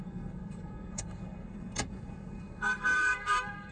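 A car horn honks three short times near the end, over the steady low rumble of city traffic heard from inside a car. A single sharp click comes about halfway through.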